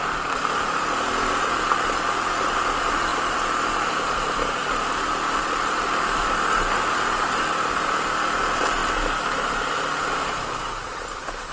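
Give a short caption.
An engine running steadily.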